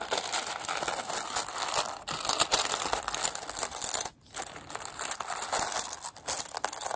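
Fingers rummaging through a metal tin full of buttons: a dense clatter of buttons clicking against each other and the tin. It pauses briefly about four seconds in and stops shortly before the end.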